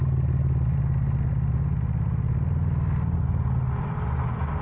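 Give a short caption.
Motorcycle engine running steadily while riding through city traffic, a loud low drone. Several brief swells of higher noise rise over it.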